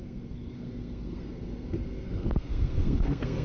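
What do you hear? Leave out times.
Electric hair clippers buzzing steadily during a fade haircut.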